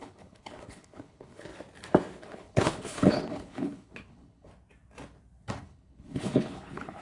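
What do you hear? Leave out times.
A cardboard product box being opened by hand: irregular scrapes, rustles and taps as the card sleeve and flaps are slid and pulled, with paper instruction sheets crinkling.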